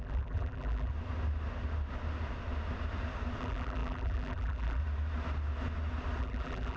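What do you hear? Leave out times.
A car driving along a city street, heard from a camera mounted outside on the hood. Steady engine and road noise runs under a heavy, constant wind rumble on the microphone.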